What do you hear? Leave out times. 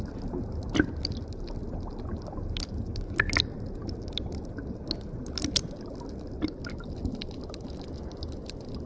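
Underwater reef ambience.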